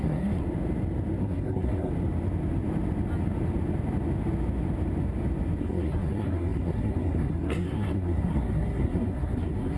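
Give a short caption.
Steady roar of an Airbus A321's jet engines and rushing air heard inside the cabin during the climb after takeoff, deep and unchanging.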